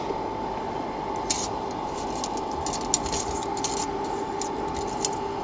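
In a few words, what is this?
film projector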